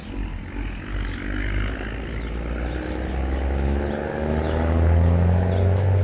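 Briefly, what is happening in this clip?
A motor vehicle passing by.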